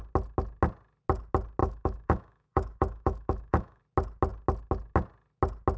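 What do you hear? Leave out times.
A looped rhythmic knocking pattern.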